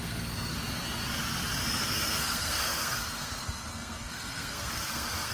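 UDI toy quadcopter's four small electric motors and propellers whining steadily in flight, the high whine wavering slightly in pitch midway.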